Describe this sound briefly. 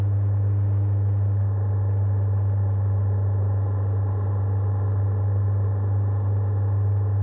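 Honda 400X motorcycle's parallel-twin engine running at a steady cruise: a loud, even, low drone that holds its pitch throughout.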